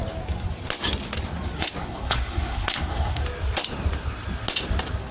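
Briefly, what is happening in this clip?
Blacksmith's hammer striking steel at an anvil: sharp metallic blows on a set tool held against a spring-steel knife blank and on the blade itself.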